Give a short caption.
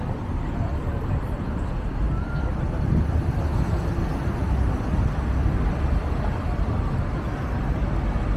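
City street ambience: a steady low rumble of traffic and wind on the microphone, with no distinct events.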